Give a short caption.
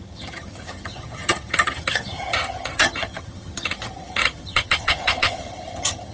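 Metal shielding cover being fitted over a CRT monitor's line output transformer and screwed down with a hand screwdriver: irregular small clicks and knocks of metal and plastic.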